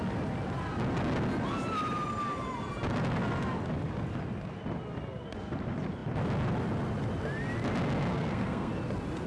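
Large fireworks display: a dense, continuous barrage of bangs and rumbling booms, with a few whistling tones sounding over it.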